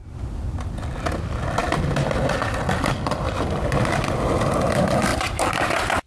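Skateboard rolling on pavement: a rough steady rumble with many clicks and knocks that grow busier. Near the end a sharp, loud clack of the board.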